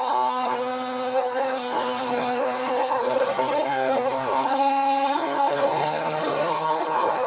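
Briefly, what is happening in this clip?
Hand-cranked siren wailing, several held tones sounding at once.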